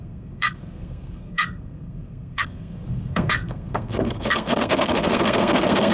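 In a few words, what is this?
clock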